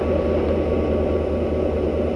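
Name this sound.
rumble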